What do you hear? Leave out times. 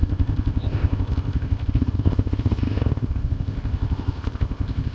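ATV engine being ridden on a trail, its revs rising and falling again and again as the throttle is worked, with an occasional knock or rattle from the machine over rough ground.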